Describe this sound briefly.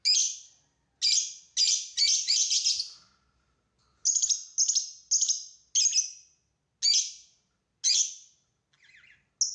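Lovebird calling in shrill, high chirping bursts with short pauses between, breaking into longer rapid chattering runs (ngekek) several times. These are challenge calls to a rival lovebird.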